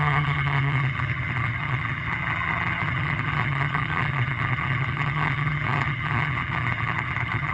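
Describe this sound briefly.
Steady, loud buzz of a MikroKopter QuadroKopter XL quadcopter's electric motors and propellers in flight, its pitch wavering up and down now and then as the motors change speed.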